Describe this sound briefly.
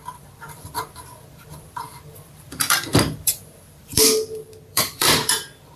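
Scattered clicks and knocks of small craft tools being handled and set down on the worktable.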